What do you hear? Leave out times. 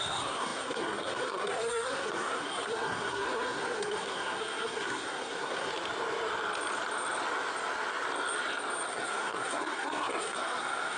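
LGB large-scale model streetcar running along garden railway track: the steady whir of its small electric motor and gears with the running noise of its wheels on the rails.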